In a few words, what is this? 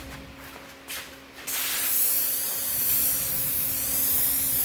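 spray paint can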